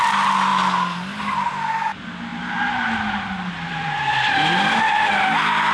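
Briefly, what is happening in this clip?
Tyres of a Nissan S13 with a welded differential squealing through two long slides.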